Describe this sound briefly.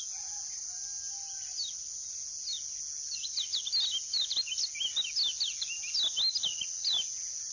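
Kecial kuning (Lombok yellow white-eye, a Zosterops) twittering in fast flurries of short, high chirps, three dense runs with scattered single notes between. Under it runs a steady high insect drone.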